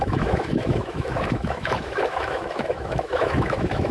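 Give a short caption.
Sea water splashing and sloshing irregularly against the hull of a small wooden outrigger boat, with wind on the microphone.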